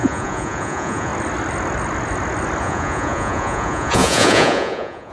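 A single rifle shot about four seconds in, followed by an echo that dies away over about a second. It is a miss: the Tannerite target does not go off.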